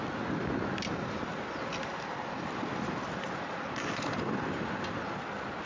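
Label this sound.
wind noise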